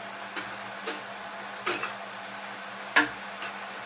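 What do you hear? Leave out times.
Steel dishes and plates clinking and knocking against each other and a stainless-steel sink as they are washed by hand. The taps come irregularly.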